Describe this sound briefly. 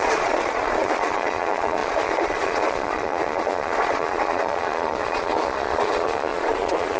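OO-scale model train running on the layout, heard close up from the camera riding on it: a steady, dense rattle of small wheels clicking over the track and rail joints.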